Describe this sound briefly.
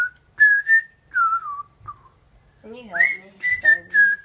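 A person whistling a tune: quick short notes in phrases that often step downward, with brief pauses between phrases.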